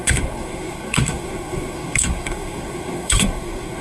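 Computer keyboard keys pressed one at a time, a handful of separate keystrokes about a second apart while code is being edited.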